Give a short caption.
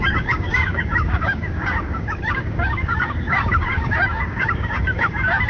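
A large flock of geese flying overhead, many birds honking at once in a steady, overlapping chorus over a low rumble.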